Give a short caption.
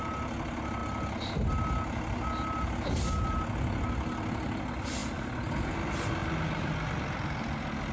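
Mack LR front-load garbage truck revving its engine to drive the hydraulics as the forks raise a dumpster over the cab and empty it, with several loud metal bangs as the can is dumped and knocked.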